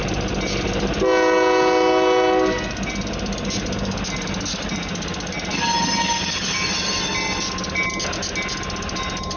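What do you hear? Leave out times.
EMD GP38-2 diesel-electric locomotive moving slowly, its two-stroke engine running with a steady drone.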